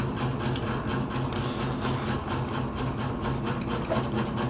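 A small motor humming steadily, with a fast, even flutter over the hum.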